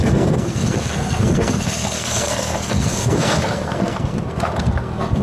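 Ammunition being handled and loaded into plywood crates: metal ammo cans and boxes knocking and clunking, and loose brass cartridges rattling and sliding in a hissy rush from about one and a half seconds in for nearly two seconds, over a steady low drone.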